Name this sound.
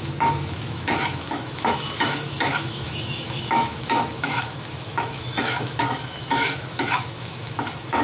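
spatula stirring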